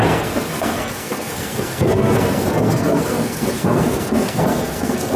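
Rain with rolling thunder: a loud rumble right at the start, then further rumbles about one and a half, two and a half and three and a half seconds in over a steady hiss of rain.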